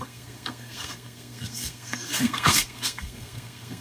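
A puppy and a larger dog play-wrestling: faint scuffling and small dog sounds, with a few short, slightly louder ones about two and a half to three seconds in.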